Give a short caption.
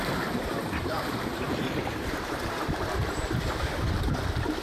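Pool water splashing and lapping as a sea lion swims at the surface, with wind rumbling on the microphone and indistinct voices in the background.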